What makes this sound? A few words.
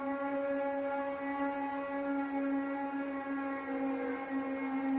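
sky sound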